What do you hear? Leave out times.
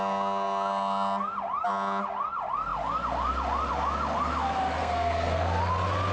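Fire truck sirens, one after another.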